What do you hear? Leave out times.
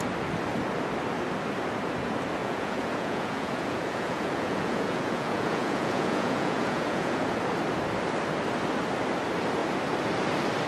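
Rough sea surf breaking and washing on a beach, a steady rushing noise of waves, with wind on the microphone.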